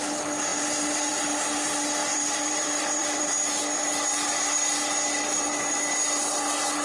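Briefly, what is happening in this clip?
Jet engines of a three-engine McDonnell Douglas MD-11 freighter taxiing at steady power.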